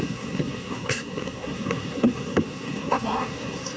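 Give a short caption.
Sharp plastic clicks as the pull-out pour spout in the lid of a plastic oil pail is pulled up and snapped into place.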